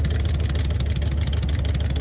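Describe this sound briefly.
Rat rod engines running loud and low as the cars roll slowly past at close range.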